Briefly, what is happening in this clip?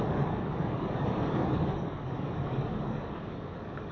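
Inside an R160 Siemens subway car running between stations: a steady rumble of wheels on rail and running gear.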